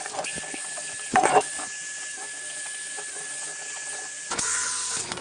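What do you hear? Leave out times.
Cordless drill running with a wire brush scrubbing rust off the cast-iron base of an antique screw jack: a steady motor whine over a scratchy hiss, with short breaks and a few sharp knocks of metal on metal.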